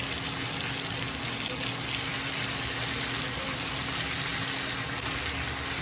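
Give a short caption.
Marinated chicken sizzling steadily in its juices on a grilling pan over an induction cooker, with a steady low hum underneath.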